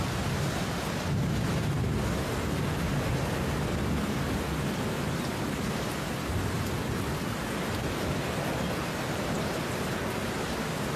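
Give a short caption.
Steady rain falling, with thunder rumbling.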